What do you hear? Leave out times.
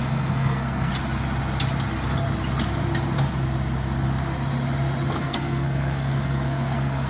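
Small Volvo excavator's diesel engine running steadily under load as it digs and loads garbage.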